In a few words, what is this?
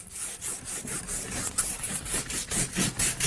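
rag rubbing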